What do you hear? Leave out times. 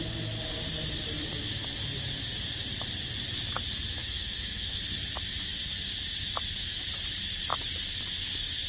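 Steady high-pitched drone of an insect chorus.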